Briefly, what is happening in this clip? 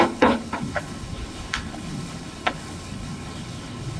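Two knocks as an emptied paint tub is lifted off the paint bucket.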